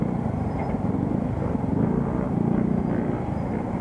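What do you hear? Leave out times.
Motorcycle engine running with road and wind noise while riding in traffic.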